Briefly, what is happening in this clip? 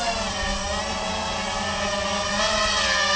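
250-size FPV racing quadcopter's motors and propellers whining, the pitch wavering up and down with the throttle.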